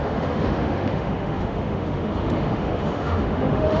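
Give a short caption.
Sea water sloshing and lapping around a camera held at the surface, with some wind on the microphone.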